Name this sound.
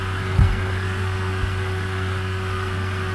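mouse click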